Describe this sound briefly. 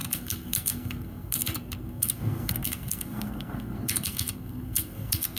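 Typing on a Vortex Core compact mechanical keyboard with clicky Cherry MX Blue switches: quick runs of keystrokes broken by short pauses.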